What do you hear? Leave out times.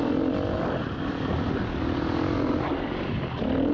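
Enduro dirt bike engine being ridden hard, its note rising and falling again and again as the rider opens the throttle and changes gear, over a steady rush of wind on a helmet-mounted microphone.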